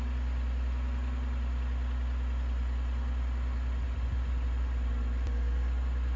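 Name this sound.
car exhaust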